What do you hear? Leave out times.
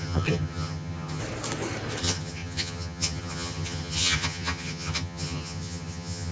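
Paper and card being shifted and flipped by hand on a cutting mat: light rustles and small taps.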